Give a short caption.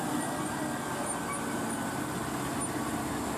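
Heavy lorry's diesel engine running hard and steady as the truck works to pull out of deep mud.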